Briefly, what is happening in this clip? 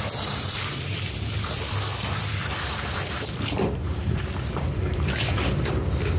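A water jet spraying onto a soaked, soapy rug and floor, rinsing away suds and dirty water.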